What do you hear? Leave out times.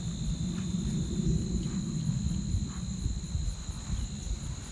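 Horse cantering on grass.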